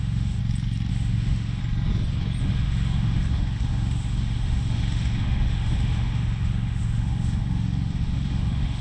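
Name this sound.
garden tractor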